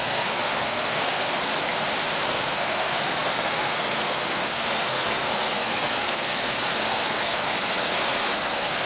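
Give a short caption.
Heavy rain falling steadily, splashing on a swimming pool and on wet paving.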